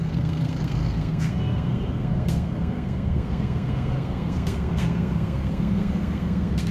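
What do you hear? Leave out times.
Steady low roar of a commercial wok station, the burner and its fan running with a constant hum.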